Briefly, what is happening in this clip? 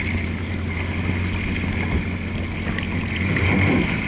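Jet ski engine idling with a low, steady hum, under faint water and wind noise.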